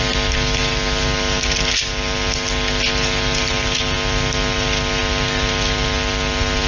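Steady electrical hum made of several evenly spaced tones over a low rumble, with faint scattered clicks and rustling above it and a brief dip about one and a half seconds in.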